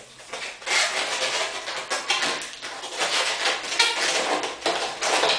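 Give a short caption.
Inflated latex modelling balloon squeaking and rubbing as it is bent into a loop and its ends are twisted together by hand.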